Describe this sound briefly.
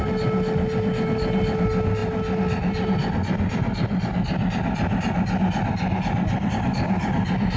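Gauge 0 model steam locomotive running along its track, heard from a camera riding on the train.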